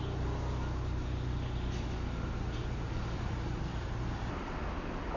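Steady low rumble of a wok's gas burner, with a steel ladle clinking against the wok a few times during stirring; the rumble eases off a little past the middle.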